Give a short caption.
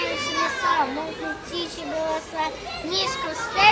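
Speech only: a young child talking, high-pitched and continuous.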